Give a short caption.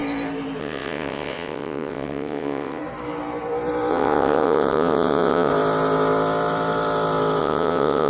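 NASCAR Truck Series race truck's V8 held at high revs during a burnout, its rear tires spinning on the pavement.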